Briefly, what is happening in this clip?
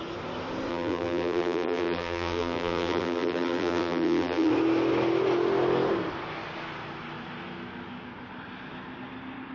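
Porsche 911 Turbo's twin-turbo flat-six launching hard off the drag-strip start line alongside a Dodge Charger, revving up through the gears.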